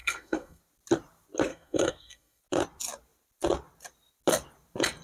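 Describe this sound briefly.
Close-up crunching of crispy fried food being bitten and chewed.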